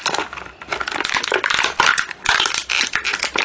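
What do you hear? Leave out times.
Clear plastic blister packaging crinkling and crackling in irregular bursts as a small doll and its pet are worked out of it by hand.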